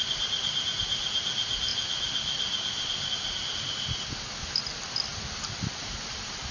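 Outdoor ambience with an insect's high, finely pulsing trill, likely a cricket, that stops about four seconds in; a few faint short chirps follow.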